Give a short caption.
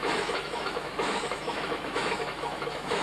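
Train rolling along.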